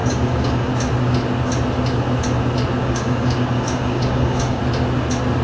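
City bus's turn-signal relay ticking steadily, about three clicks a second, over the low, steady hum of the Nissan Diesel Space Runner's engine idling.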